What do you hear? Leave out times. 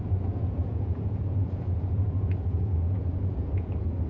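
Steady low rumble of a passenger ship under way at sea, heard on its open deck.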